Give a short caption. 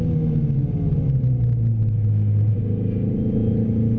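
A car's engine heard from inside the cabin under hard track driving.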